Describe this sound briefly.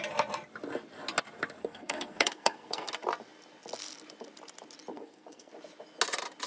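Stainless steel bicycle pizza cutter's wheels rolling over a wooden board and cutting through sausages: a run of faint, irregular clicks and taps.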